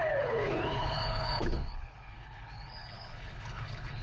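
The Mustang GT's V8 idling low, heard from inside the cabin, with a drawn-out voice sliding up and down in pitch over it at first. About one and a half seconds in there is a single sharp knock, and after that the sound is quieter.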